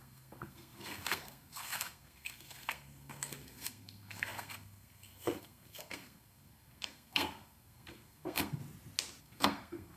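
Butter slime being stretched, squeezed and pressed by hand, making irregular soft squishes and sticky clicks and pops, louder and more frequent in the second half.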